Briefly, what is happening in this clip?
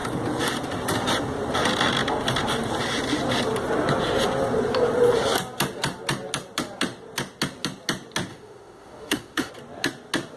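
Rattan cane strands being worked into a chair back: a steady scraping and rustling of the strands against each other and the frame.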